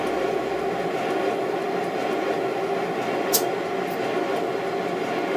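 A 5-inch gauge Stirling Single model locomotive running light, its driving wheels and motion turning in a steady run. A single sharp click about three and a half seconds in.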